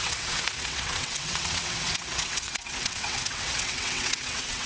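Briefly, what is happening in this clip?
Strips of raw pork belly frying on a hot round Korean grill pan: a steady sizzle with many small pops of spitting fat, getting slightly louder as it goes.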